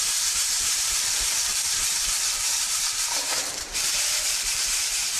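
Crushed stone aggregate rattling and grinding in a stack of metal test sieves shaken by hand, a dense steady rattle with a brief break about three and a half seconds in and a fade near the end. The chips are being sieved to keep the fraction passing 12.5 mm and retained on 10 mm.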